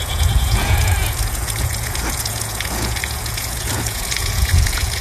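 A sow and her piglets eating scattered grain: crunching and rooting noises with small clicks, and a brief high-pitched piglet call about half a second in, over a steady low rumble.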